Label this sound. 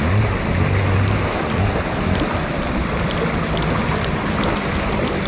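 river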